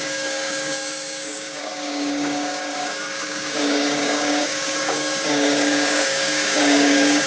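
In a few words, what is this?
mortiser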